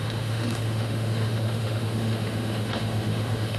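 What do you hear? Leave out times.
A person chewing a mouthful of smoked barley-groat sausage, with a few faint wet mouth clicks, over a steady low hum.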